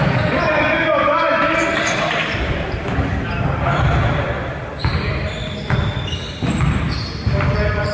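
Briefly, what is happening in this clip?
A basketball bouncing on a hardwood gym floor as players dribble up the court, with players' voices calling out, in a large echoing gym.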